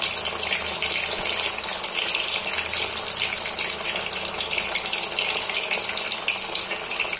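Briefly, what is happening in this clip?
Masala-coated katla fish steak frying in hot oil in a kadai: a steady sizzle with fine crackling as the first side cooks, before the fish is turned.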